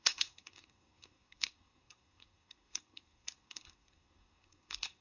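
Plastic layers of a 3x3 mirror cube being turned by hand, giving irregular sharp clicks and clacks in quick clusters as the final U-perm algorithm is executed.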